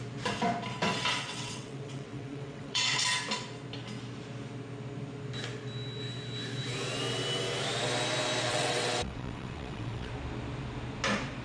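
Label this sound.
power tool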